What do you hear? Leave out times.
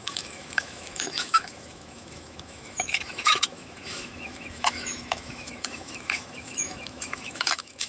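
Irregular clinks and knocks of dishes and utensils being handled at a meal, with faint repeated bird chirps behind them.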